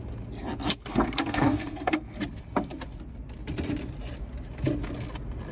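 Plastic food packaging being handled and opened: a run of crinkles and light clicks, busiest in the first half.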